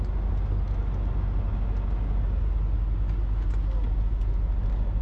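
Semi truck's diesel engine running at low speed during slow parking, heard from inside the cab as a steady low rumble, with a few faint high ticks.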